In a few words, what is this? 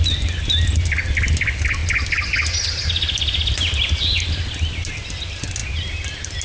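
campfire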